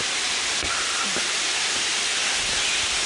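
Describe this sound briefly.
Waterfall: a steady hiss of falling water that grows a little louder.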